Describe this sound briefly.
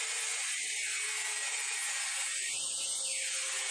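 Angle grinder with a cutting disc slicing through sheet steel.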